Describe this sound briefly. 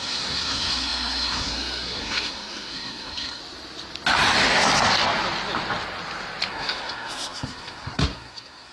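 Sharp knocks of a hard object against a car's side window glass.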